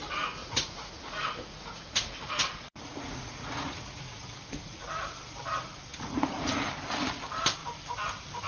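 Chickens clucking in short, repeated calls, with a few sharp knocks among them; the loudest knock comes about seven and a half seconds in.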